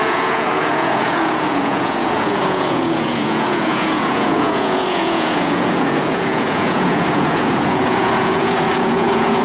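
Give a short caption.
A pack of late model stock cars racing around a paved oval, their V8 engines running hard at racing speed.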